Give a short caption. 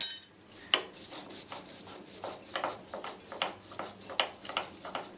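A stone roller worked back and forth on a stone grinding slab (shil-nora), crushing paneer.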